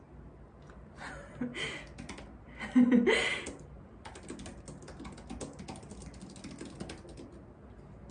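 A short burst of laughter, the loudest sound, about one and a half to three and a half seconds in, then fast light typing on an Apple Magic Keyboard, a quick run of soft key clicks, for the next few seconds.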